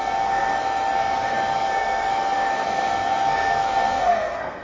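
Electric motor run by a KD600 variable-frequency inverter: a steady whine over a hiss. About four seconds in, its pitch glides down and it fades as the inverter ramps the motor down to a stop.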